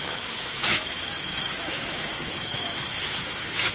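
Insects calling: a short high chirp repeats about once a second over a steady high thin drone and hiss. Two brief rustles or swishes break in, one about a second in and one near the end.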